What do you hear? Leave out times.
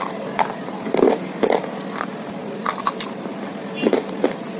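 Close-up crunching of white slate bars (baked edible clay) being bitten and broken.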